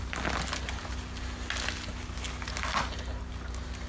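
Soil crumbling and roots tearing as a banana plant is pulled up out of the ground by hand. A few scattered crackles, the sharpest about three seconds in.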